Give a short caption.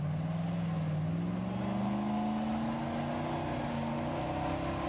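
4x4 engine revving hard under load as it strains on a tow strap to drag a stuck vehicle out of deep mud.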